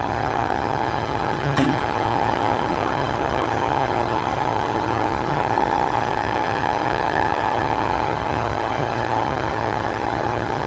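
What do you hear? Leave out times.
London Underground Central Line 1992 stock train heard from inside the carriage running through a tunnel.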